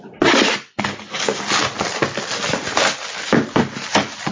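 Plastic wrapping on sealed trading-card boxes being torn off and crumpled by hand: a loud rip about half a second in, then continuous irregular crinkling.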